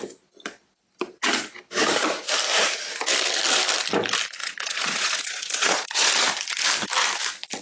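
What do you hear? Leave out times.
Cardboard shipping parcel being opened by hand: packing tape peeled and torn and packaging crinkled and rustled, in two long busy spells with scattered short crackles and handling noises between them.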